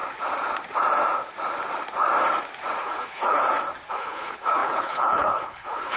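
A person breathing hard and fast close to the microphone, an even run of loud panting breaths about three every two seconds, as from hurrying on foot through scrub.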